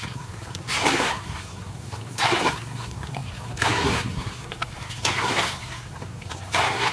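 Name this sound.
water splashing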